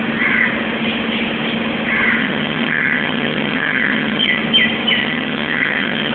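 Outdoor birds calling: a series of about five short harsh calls, with three quick high descending whistles about four and a half seconds in, over a steady low hum.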